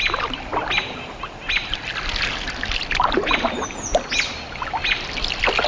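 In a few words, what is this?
birds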